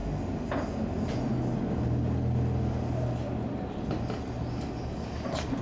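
Marker writing on a whiteboard: a few short, sharp taps and squeaks of the felt tip, over a steady low rumble that swells about two seconds in.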